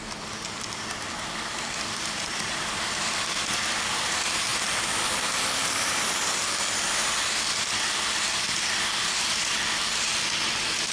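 Kato E233 Chuo Line model train running along the track, its wheels and motor making a steady whirring hiss on the rails with faint clicks, growing louder as it passes close. It cuts off suddenly near the end, and a quieter hiss follows.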